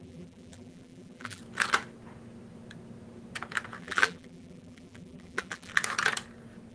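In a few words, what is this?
plastic tray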